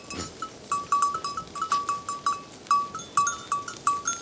Grizac, Pont-de-Montvert-Sud-Mont-Lozère, France - Chèvres de Philippe et Julien, Grizac . Lozère
Goats grazing in the meadows. Sometimes they are afraid and move in herds.
sound Device Mix Pre6II + Cinela Albert TRI DPA4022.
Occitanie, France métropolitaine, France, 6 April 2021